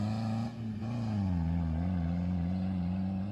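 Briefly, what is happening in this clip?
Off-road vehicle engines working hard under load, revved up and down again and again so the pitch swoops rise and fall.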